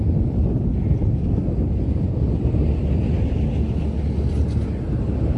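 Steady low wind rush on the microphone of a moving bicycle, mixed with the noise of road traffic passing alongside.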